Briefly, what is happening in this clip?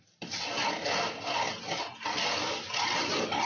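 A hand float rubbed back and forth over fresh sand-cement plaster on the lower part of a wall, a rasping scrape, as the patches of mortar are rubbed smooth.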